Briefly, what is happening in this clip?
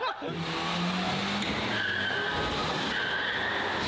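Mini trucks' engines revving under load with tyres spinning and squealing as they pull on a tow line.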